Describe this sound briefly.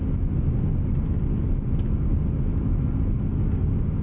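Airliner's jet engines at takeoff power as the plane accelerates down the runway, heard inside the cabin as a steady, loud, low rumble.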